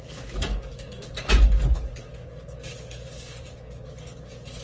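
Two dull thumps about a second apart, the second one louder, over faint rustling.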